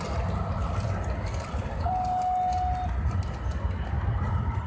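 Large-scale model freight train running along the layout's track, with a steady low rumble and light clicking over the rails. A single steady high tone sounds for about a second, about two seconds in.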